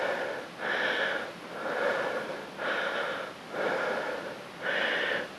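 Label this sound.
breathing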